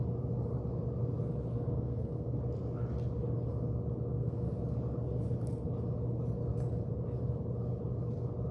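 Steady low room hum and rumble with a faint constant tone, broken only by a few soft knocks.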